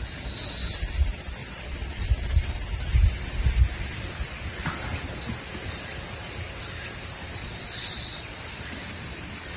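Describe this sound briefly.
A steady, high chorus of insects, crickets or cicadas, running without a break.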